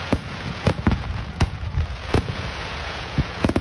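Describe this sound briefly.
Fireworks display firing a rapid, continuous barrage of bangs and pops from many shells at once, with stretches of crackling hiss.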